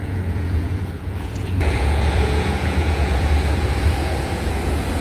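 Outdoor town-street ambience with traffic: a steady low rumble, joined about one and a half seconds in by a wider, louder hiss that holds to the end.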